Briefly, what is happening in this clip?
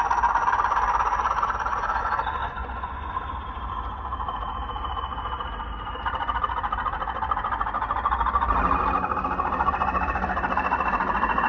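OO gauge model train of Accurascale HAA hopper wagons running along the track, with a continuous wheel-on-rail rattle and a thin high whine that slowly shifts in pitch.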